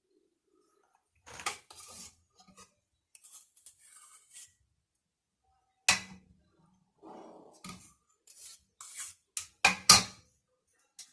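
Metal spoon clinking and scraping against a stainless steel saucepan of melted chocolate. There are a few sharp clinks spread apart, the loudest cluster near the end, and a short scrape between them.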